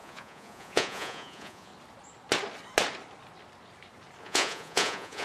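Five sharp cracks from a giant prop egg as it begins to hatch, spaced irregularly over a few seconds.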